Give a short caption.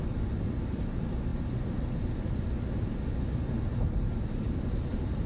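Steady road and engine noise of a car cruising at motorway speed, heard from inside the cabin: an even low rumble with a faint steady hum above it and no change in pace.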